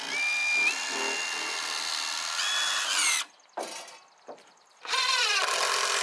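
DeWalt cordless impact driver driving long screws into 2x4 wood studs: one run of about three seconds whose whine steps up in pitch, two short blips, then a second run of about two seconds.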